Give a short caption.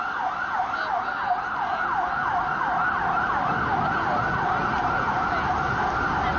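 Sirens of unmarked police cars on an emergency run: three slow rising-and-falling wails.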